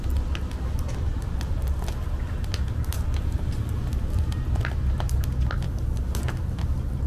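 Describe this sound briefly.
Fire crackling in a fire pit: irregular sharp pops and snaps over a low steady rumble.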